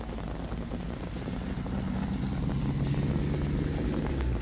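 A small pickup truck drives slowly past on a wet road, its engine hum growing louder as it comes near and passes, then easing off near the end.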